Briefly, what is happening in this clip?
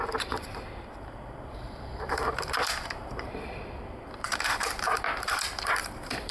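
Handling noise of a Sony ILCE-QX1 lens-style camera and its ADP-FSK1 articulating mount: repeated hard clicks and clacks of plastic and metal parts being fitted, turned and locked by hand.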